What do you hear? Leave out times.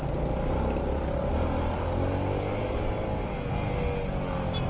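Motorcycle engine running steadily while riding at road speed, its pitch rising and falling a little with the throttle, under a heavy low rush of wind on the microphone.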